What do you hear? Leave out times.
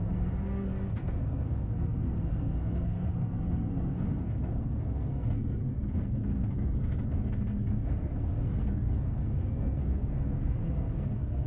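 Subaru Impreza N11 rally car's turbocharged flat-four engine heard from inside the cabin, driven hard on snow, over a heavy rumble of drivetrain and tyres.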